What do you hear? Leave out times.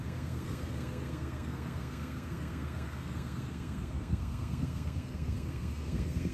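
Zoomlion FH100E tracked rice combine harvester running steadily as it cuts rice: a continuous engine hum with the machine's working noise, holding even throughout.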